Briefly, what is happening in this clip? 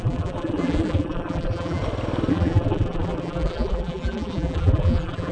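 Small step-through motorcycle engine running under throttle on a rough dirt trail.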